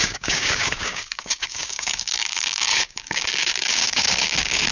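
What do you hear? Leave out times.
Velcro circles being pulled apart from hook-and-loop fabric close to the microphone.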